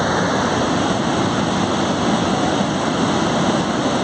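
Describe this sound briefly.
A waterfall in flood: a heavy volume of water pouring over rock cascades in a steady, even rush.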